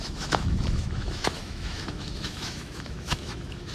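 Gloved fingers rubbing and scraping grit off a small dug-up metal ring: a scatter of small, irregular clicks and scratches.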